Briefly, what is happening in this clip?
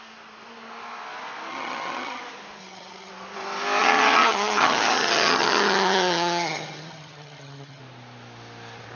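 Talbot Avenger rally car engine at full throttle: the revs climb and drop again and again through the gear changes as the car passes close by, in several separate runs.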